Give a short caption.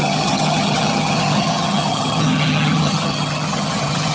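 Nissan Big M pickup on large mud tyres crawling through thick brush: its engine runs steadily with several short bursts of revving.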